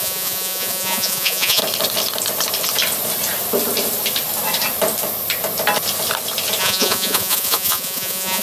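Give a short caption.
A steady frying sizzle with many light plastic clicks and scrapes from a toy spatula working a plastic egg in a toy frying pan. The pan is plastic, so the sizzle is played sound rather than real cooking.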